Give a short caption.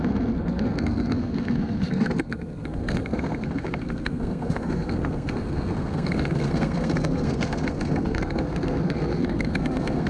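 Luge cart rolling fast down a concrete track: a steady rumble of wheels with many small rattles and clicks, mixed with wind rushing over the microphone.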